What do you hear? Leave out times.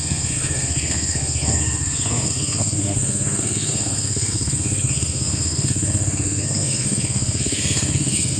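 Insects calling.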